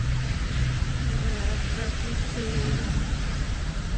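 Busy street noise: a heavy, steady low rumble of traffic and wind on the microphone, with faint voices in the background.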